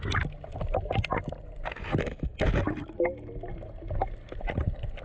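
Choppy water sloshing and splashing around a camera at and just below the surface, with irregular knocks and gurgles as waves wash over it.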